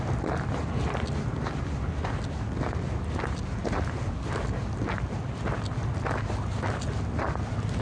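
Footsteps of a person walking at an easy, even pace, a step roughly every half second, over a low steady rumble.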